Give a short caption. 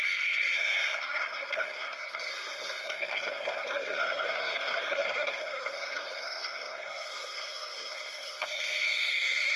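Scuba divers' exhaled breath bubbling out of their regulators underwater.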